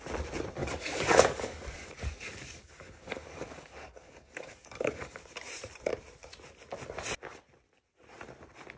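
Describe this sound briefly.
A dog nosing and rummaging through the pockets and flaps of a plush fabric snuffle mat for hidden treats, the cloth rustling and scuffing in irregular bursts.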